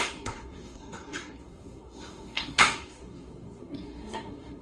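Homemade slime being squeezed and stirred by hand in plastic bowls: faint, scattered sticky clicks and pops, the loudest a little before the three-second mark.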